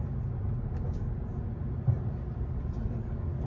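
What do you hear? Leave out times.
Cabin running noise of an HC85 series hybrid diesel-electric express train: a steady low rumble heard from inside the passenger car, with occasional faint clicks.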